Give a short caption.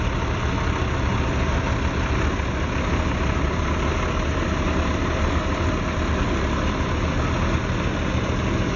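Six-cylinder Liebherr diesel engine of a Schlüter Super Trac 2200 TVL-LS tractor idling steadily. Its low note shifts slightly a couple of times.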